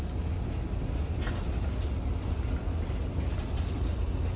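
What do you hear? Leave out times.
Diesel bus running on the road, heard inside the cabin as a loud, steady low rumble.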